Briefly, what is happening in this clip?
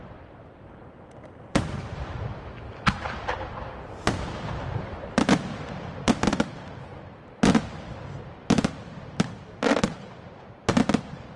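Aerial fireworks shells bursting with sharp bangs one after another, with a steady hiss between them.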